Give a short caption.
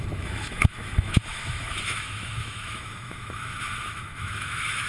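Light aircraft engine and slipstream noise through the open jump door, steady and loud.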